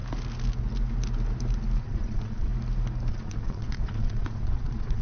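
Outdoor wood boiler with its firebox open: a steady low mechanical hum from the boiler, with scattered sharp snaps and crackles from the split logs burning inside.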